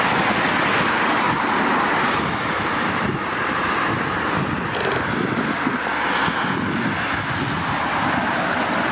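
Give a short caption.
Steady noise of road traffic passing nearby, with no clear single vehicle standing out.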